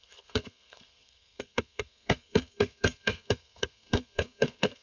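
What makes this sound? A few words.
machete chopping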